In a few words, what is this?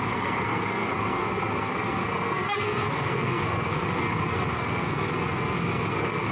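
bus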